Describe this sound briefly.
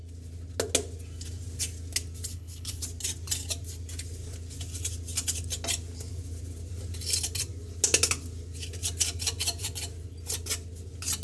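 A mason's trowel scraping and knocking on bricks and cement mortar while bricks are bedded: irregular sharp clinks and scrapes, over a steady low hum.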